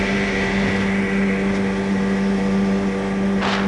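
Speedboat engine running at a steady speed under way, with a constant pitch over the rush of wind and water. A short burst of rushing noise comes near the end.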